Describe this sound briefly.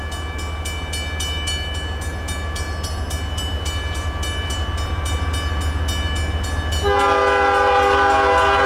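Norfolk Southern diesel locomotive approaching, its engine rumble growing louder, while its air horn sounds four blasts: long, long, short, long, the standard signal for a grade crossing.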